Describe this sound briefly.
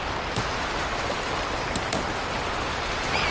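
Hooks of a Hilleberg Soulo tent snapping onto its poles as it is pitched.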